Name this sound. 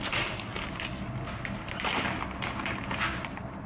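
knife chopping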